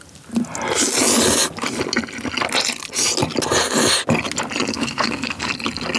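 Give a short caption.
Close-miked wet slurping and chewing of jjajangmyeon, thick wheat noodles in black bean sauce, with many small wet mouth clicks.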